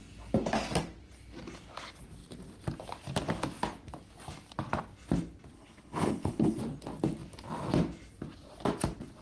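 Plastic DVD cases being handled on a table, with the crinkle of loose, freshly removed shrink-wrap. Irregular taps, knocks and rustles, the loudest about seven and a half seconds in.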